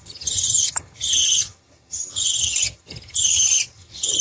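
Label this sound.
budgerigar chick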